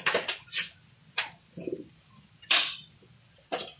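A BB pistol fires once, a single sharp crack a little over halfway through, with a few softer clicks and knocks before it.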